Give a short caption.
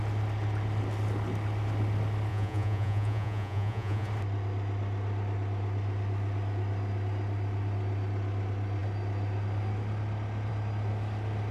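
Steady low hum of a motorboat engine with wind and water noise. The sound shifts abruptly several times.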